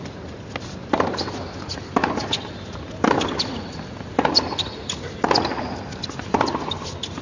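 Tennis ball struck back and forth by rackets in a baseline rally: about eight sharp pocks, roughly one a second.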